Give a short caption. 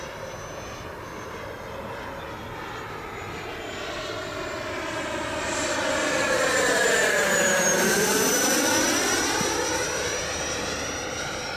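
90mm electric ducted fan of an FMS Super Scorpion RC jet spooling up with a rising high whine for takeoff.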